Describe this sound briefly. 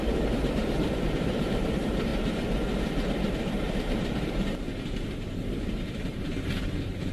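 Steam locomotive hauling a train of coaches, a steady running rumble of the engine and train on the rails.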